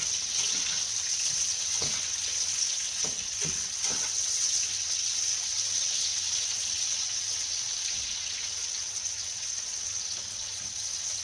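Sliced portobello mushrooms sizzling in butter in a cast-iron skillet: a steady frying hiss, with a few short knocks of the spatula stirring them in the first half.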